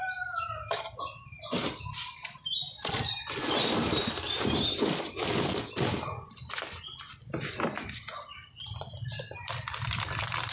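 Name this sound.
rooster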